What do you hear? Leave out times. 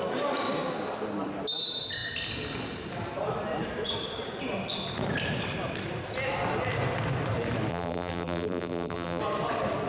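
Futsal game on an indoor court: players shouting and calling to one another, echoing in a large sports hall, with the ball being kicked and bouncing on the wooden floor.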